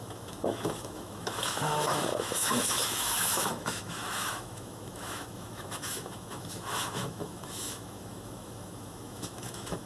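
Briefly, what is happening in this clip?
Heavy paper art prints being turned and handled, rustling and sliding against each other in a few spells, with scattered light taps and clicks between them.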